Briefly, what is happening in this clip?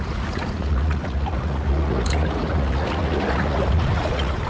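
Sea water washing against the rocks at the water's edge, with wind rumbling on the microphone.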